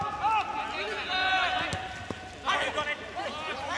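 Players shouting and calling out to each other across a football pitch during play: a string of short, high, arched calls with no clear words.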